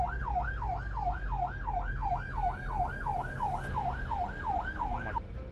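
Ambulance siren in fast yelp mode, sweeping up and down about three times a second, cutting off about five seconds in, over the low rumble of a vehicle engine.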